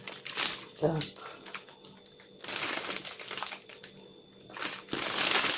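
Crinkling of shiny plastic sweet bags being handled and turned over, in uneven bursts with a quieter lull in the middle and louder rustling near the end as a large bag is picked up.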